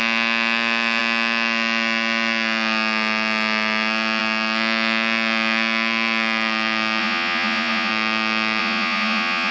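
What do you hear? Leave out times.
Red Fin 0.49 cc model two-stroke diesel engine running at speed with a steady buzz, its pitch wavering slightly now and then.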